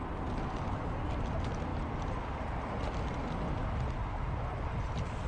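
Riding a bicycle through city traffic, with wind buffeting the bike-mounted camera's microphone as a steady low rumble. Light ticks and rattles come and go through it.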